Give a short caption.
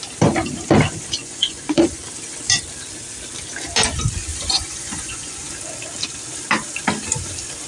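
A metal spoon stirring and scraping a thick fritter batter of bean and gram flour in a plastic tub, with scattered sharp clicks and knocks of the spoon and utensils against the containers. Faint sizzling of fritters frying in oil in a small pan runs underneath.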